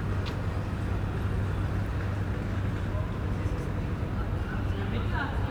Keibelstraße, Berlin, Germany - Quiet backstreet, city presence, an electric car starts noiselessly